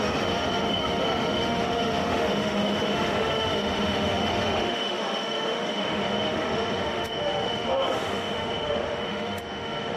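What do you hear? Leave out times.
Class 66 diesel-electric locomotive with its EMD two-stroke V12 engine, running past at close range. Its engine sound grows louder as it approaches, with a steady high-pitched whine on top. The sound is loudest as the locomotive passes.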